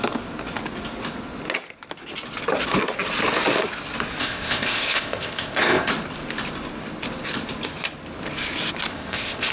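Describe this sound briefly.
Hands opening a clear plastic retail box and handling the cardboard insert and paper quick-start guide inside it. The sound is a run of sharp plastic clicks and crackles with rustling card and paper.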